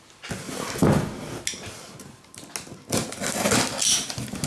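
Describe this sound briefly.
A snap-off utility knife slitting plastic packing tape along the seams of a cardboard box, in several short scratchy strokes with pauses between them.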